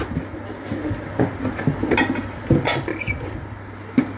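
A handful of scattered knocks and clinks as an electric meat grinder is handled and turned over, the sharpest near the end, over a steady low hum.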